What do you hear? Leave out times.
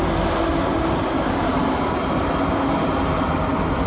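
Freight train passing, its diesel locomotives running with a steady engine drone.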